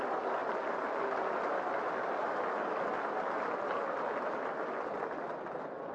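Stadium crowd cheering and applauding, a steady wash of noise that dies down near the end.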